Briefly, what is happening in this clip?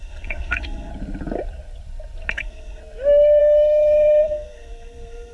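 Humpback whale calls heard underwater.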